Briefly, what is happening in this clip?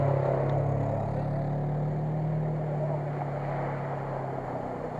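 Off-road SUV engines running under load as the vehicles drive through shallow water and mud, with the churning of water over a steady engine drone.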